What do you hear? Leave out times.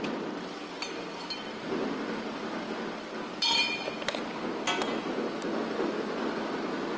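Copper pipe and ProPress fittings being handled, clinking together with a short metallic ring.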